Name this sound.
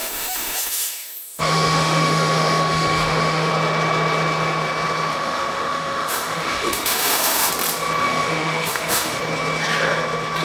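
arc welding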